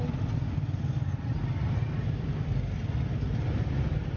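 Several motorcycles and small scooters running at low revs and pulling away as they ride across the railway tracks, a steady, dense engine rumble.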